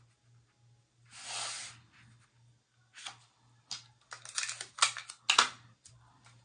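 Clear tape being pulled off a desktop dispenser and torn, with paper rustling as sheets of scrapbook paper are handled and taped together. A soft hissing pull about a second in, then a run of crackles and sharp snaps, the loudest near the end.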